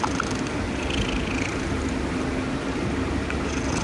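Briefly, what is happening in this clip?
Domestic cat purring steadily close up while being stroked on the head, a sign of contentment.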